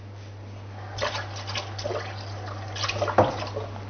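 Pan of orange juice and sugar syrup coming to the boil, starting to crackle and bubble about a second in, over a steady low hum.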